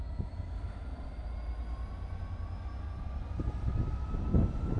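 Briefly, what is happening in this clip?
British Rail Class 66 diesel locomotive, its EMD two-stroke V12 engine working hard as it pulls away with a train of tank wagons, a whine rising slowly in pitch as it gathers speed. The sound grows steadily louder as the locomotive passes close by.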